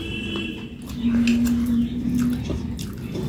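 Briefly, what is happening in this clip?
Close-up eating sounds: chewing with the mouth closed while fingers break up a leaf-wrapped steamed fish and mix it with rice on a plate.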